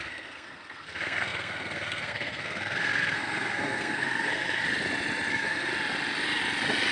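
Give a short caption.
Motorcycle engine running as the bike rides over a rough dirt road, with wind noise on the microphone.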